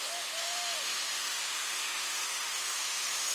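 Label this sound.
steam locomotive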